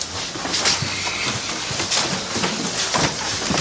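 A sharp bang, then a run of hurried footsteps and knocks as someone moves quickly through the rooms of a house, over a low hum.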